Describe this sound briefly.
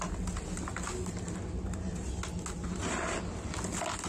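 Dry, dusty sand clumps crushed and crumbled in gloved hands, an irregular run of gritty crunches and crackles, with hissing stretches as the powder pours through the fingers.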